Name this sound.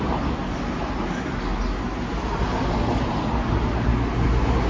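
ambient noise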